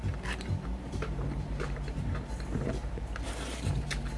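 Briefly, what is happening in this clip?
Close-up chewing of a mouthful of burger, with many small irregular wet mouth clicks, over a steady low hum.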